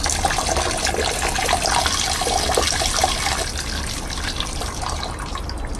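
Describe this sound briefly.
Liquid trickling and splashing.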